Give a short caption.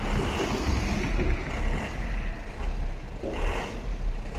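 Isuzu light truck's diesel engine running at low revs as the truck backs slowly into a shipping container.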